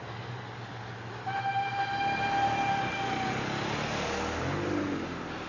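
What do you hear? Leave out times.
Ol12-7 steam locomotive sounding its whistle.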